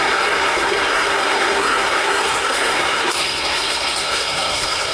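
Metal lathe running under power with its gear train turning while a single-point threading tool cuts a thread, giving a steady noisy cutting sound. About three seconds in there is a single sharp click and the cutting sound stops: the spring-loaded auto-retract threading tool trips at the shoulder and pulls the cutter out of the thread. The lathe keeps running afterwards.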